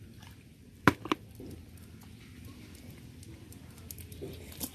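Wet handling sounds of small fish being picked out of a cast net on muddy ground, with two sharp slaps close together about a second in and a few fainter ticks near the end.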